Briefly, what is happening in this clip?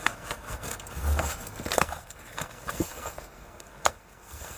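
A cardboard shipping box being cut open with a blade: a run of scrapes and sharp clicks as the tape is slit and the cardboard is handled.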